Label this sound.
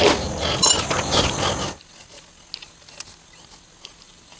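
handling noise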